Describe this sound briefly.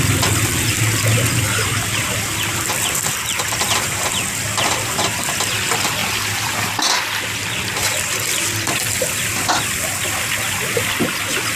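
Cauliflower paratha sizzling in oil on a hot iron tawa, a steady frying hiss, with a few sharp clicks of a steel spatula pressing it against the pan.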